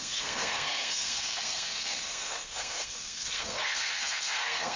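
Compressed-air blow gun hissing steadily into a lawnmower's fuel tank, blowing air through the tank and out of the fuel hose to flush out dirt and debris.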